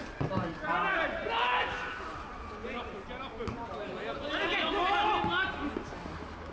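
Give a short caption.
Players shouting and calling out across an open football pitch, with a few sharp thuds of the ball being kicked.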